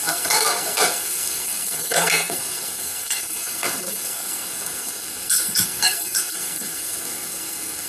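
Prawns, squid and bean sprouts sizzling in a non-stick wok, with a steady hiss. A silicone spatula scrapes and knocks against the pan about ten times, the two loudest knocks near the start.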